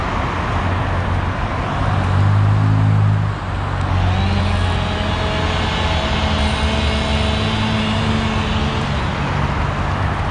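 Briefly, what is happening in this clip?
City road traffic passing steadily.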